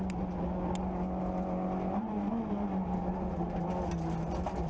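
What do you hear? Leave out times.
Peugeot 205 Rallye's four-cylinder engine at high revs, heard from inside the rally car's cabin at stage pace; the engine note dips and climbs again several times as the car lifts and changes gear, with scattered sharp ticks.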